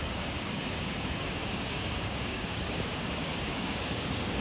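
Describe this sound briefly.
Steady rush of a clear mountain river running over rocks, an even hiss that holds without a break.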